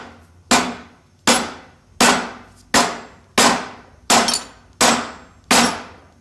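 Dead blow hammer pounding on the end of an old Sears contractor saw's rusted, seized arbor shaft, about ten steady blows roughly one every three-quarters of a second. Each blow is a sharp knock that rings out briefly. The blows are driving the shaft to knock its bearings loose.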